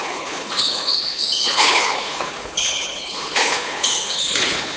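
Squash ball smacking off racket, wall and floor twice, about two seconds apart, with short high squeaks of court shoes on the wooden floor in between.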